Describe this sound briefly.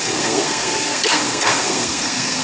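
About a dozen sharp metal knocks at irregular intervals, some with a short ring, as hand tools knock the worn rubber bushings out of the steel leaf spring eye of a 1987 Suzuki Samurai.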